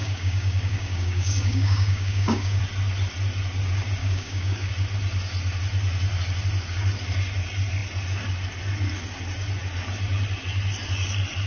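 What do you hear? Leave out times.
Marinated chicken pieces sizzling gently in their masala juices in a nonstick frying pan as a spatula turns them over.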